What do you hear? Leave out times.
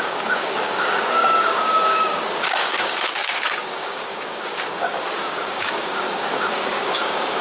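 A steady, high-pitched insect chorus.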